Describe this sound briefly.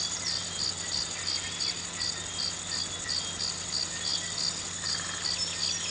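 Insects and birds calling outdoors.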